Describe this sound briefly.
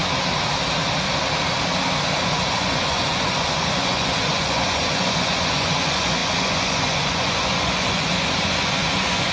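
Twin-engine jet airliner taxiing with its engines at low thrust, a steady loud whine and hiss blended with the rush of water-cannon spray, growing slightly louder as the aircraft comes closer.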